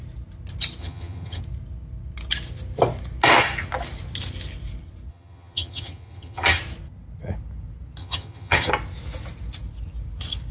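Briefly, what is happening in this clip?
Steel differential side gears and spider gears clinking and clanking as they are worked out of an open Dana axle carrier and set down on the workbench. Scattered sharp metal knocks at irregular intervals.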